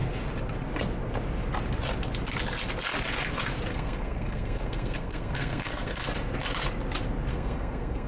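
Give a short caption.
Trading cards and a foil card pack being handled: faint crinkling and rustling in short bursts.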